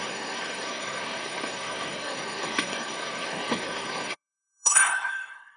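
A steady rain-like hiss that cuts off abruptly a little over four seconds in. After a short silence, a single bright chime rings out and fades away over about a second.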